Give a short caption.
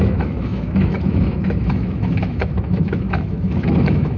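Horse-drawn tramcar rolling along its rails, a steady rumble with scattered clicks and knocks from the wheels and running gear, and a heavy horse's hooves clip-clopping on the road surface as it walks.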